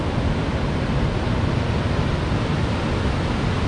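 Waterfall pouring over rock ledges into a rocky river: a steady, even rush of water with a deep low rumble, unchanging throughout.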